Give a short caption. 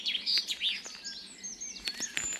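Small birds singing in the background, a mix of short chirps and quick repeated trills throughout.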